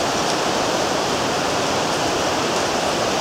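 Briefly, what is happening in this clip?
Steady rushing of a stream.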